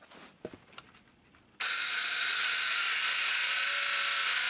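Circular saw cutting through an old plywood board: a loud, steady cutting noise starts about one and a half seconds in and stops abruptly about three and a half seconds later. Before it come a few light knocks of the board being handled.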